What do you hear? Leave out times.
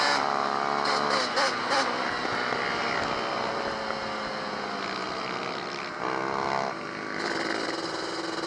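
Racing quad's engine at high revs under the rider, its pitch wavering.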